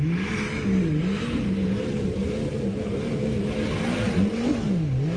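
Jeep Wrangler's engine revving hard under load as it climbs a steep, muddy hill cut. The revs rise and fall over and over, about once a second, as the driver works the throttle.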